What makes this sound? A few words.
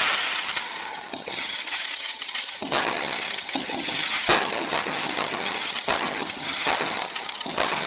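fireworks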